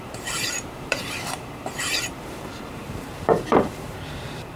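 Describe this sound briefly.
A 210 mm gyuto's edge drawn across the leather side of a strop.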